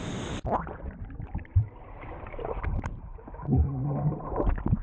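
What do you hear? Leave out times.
Waterfall plunge-pool water heard by a camera dipping in and out of it.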